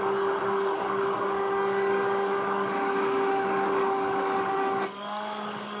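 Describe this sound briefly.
Old electric immersion blender running steadily in a bowl of instant coffee and hot water, whipping it into a thick foam.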